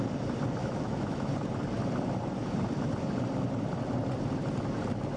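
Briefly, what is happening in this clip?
Single-engine propeller aircraft's piston engine and propeller running steadily at high power, mixed with rushing air, heard from the cockpit as it rolls along a runway.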